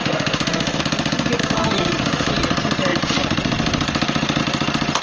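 Harbor Freight Predator 212cc single-cylinder engine on a mini bike idling steadily, with a rapid even firing beat. A single sharp click about four and a half seconds in.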